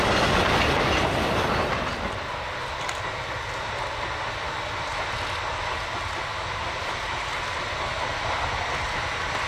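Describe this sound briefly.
NGG16 narrow-gauge Garratt steam locomotive hauling a freight train past, with the goods wagons rumbling and clacking over the rail joints.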